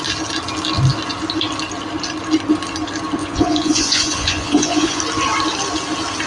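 Hot oil with cumin seeds and curry leaves sizzling and crackling in a frying pan. About four seconds in, boiled baby potatoes are tipped in with a few soft knocks, and the sizzle briefly gets livelier.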